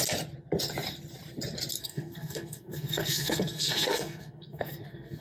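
Handling noise from a fabric blouse being picked up and unfolded: soft rustling with scattered small clicks.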